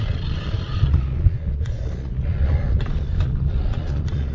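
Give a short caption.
Wind buffeting an action camera's microphone during a fast bicycle ride, with constant rattling and knocks from a single-speed cyclocross bike over rough ground.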